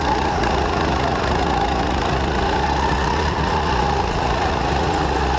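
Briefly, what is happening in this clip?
Go-kart's small petrol engine running hard, its pitch rising and falling as the kart slows for corners and accelerates out of them.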